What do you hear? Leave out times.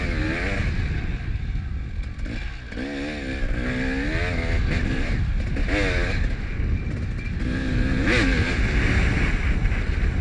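Dirt bike engine revving up and down again and again as the rider accelerates and eases off through the turns, with heavy wind rumble on the microphone.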